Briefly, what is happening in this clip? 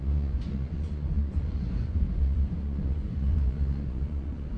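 Interior of a moving Oslo Metro MX3000 train: the steady low rumble of wheels on rail and running gear heard from inside the car.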